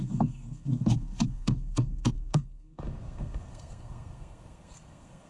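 A rapid run of sharp knocks, about three a second and quickening, that stops suddenly about three seconds in.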